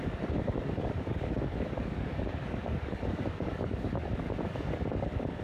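Wind buffeting the microphone in a loud, uneven low rumble, over a steady drone that may come from the boat's engine.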